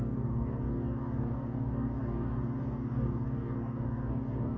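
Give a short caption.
Paramotor trike engine and propeller running steadily in flight.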